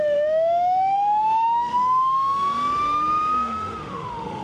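Emergency vehicle siren wailing, its pitch sliding down, then slowly up over about three seconds, then down again, over road noise. Just before the end a steady horn blast starts.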